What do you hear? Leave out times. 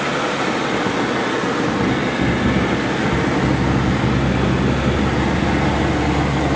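Light aircraft's piston engine and propeller running in flight, heard from inside the cabin with wind noise.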